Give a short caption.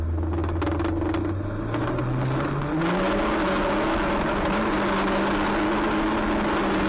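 Junior banger's engine heard from inside the car while racing, revving up and down.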